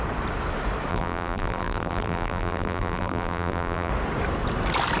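Sea water sloshing and trickling beside a kayak as a gloved hand holds a red wrasse in the water for release, with a short splash about five seconds in as the fish kicks away.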